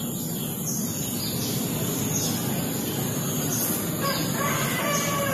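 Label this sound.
birds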